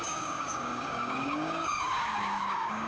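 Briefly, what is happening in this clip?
Rear-wheel-drive car doing doughnuts: the tyres squeal steadily in a slide while the engine revs rise and fall over and over as the throttle is worked to keep the car sliding.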